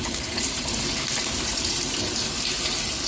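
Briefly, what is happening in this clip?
Breaded mushroom chicken nuggets deep-frying in hot oil in a steel wok: a steady sizzle with scattered crackles and pops.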